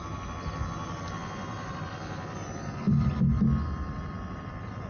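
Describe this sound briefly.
Radio-controlled model boat running on the water, its small electric drive giving a steady whine over a low rumble.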